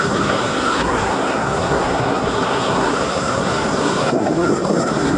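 Gas roofing torch running with a steady rushing noise, heating and melting the underside of a bitumen waterproofing membrane as the roll is unrolled. It starts suddenly just after the beginning.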